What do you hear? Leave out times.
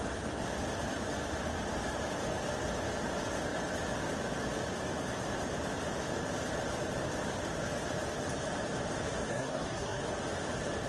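Power looms weaving saree cloth.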